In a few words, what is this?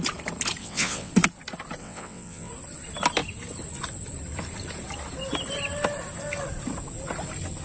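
fish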